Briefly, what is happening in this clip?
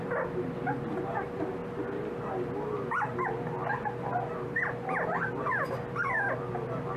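Miniature dachshund puppies yipping and whimpering in short, squeaky bursts as they play-fight, the cries coming in clusters with brief pauses between.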